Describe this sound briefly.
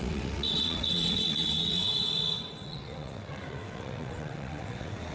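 Road traffic.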